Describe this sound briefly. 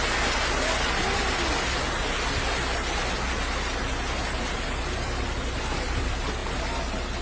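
Steady rushing wash of a muddy landslide debris flow, mixed with rain, gradually getting a little quieter.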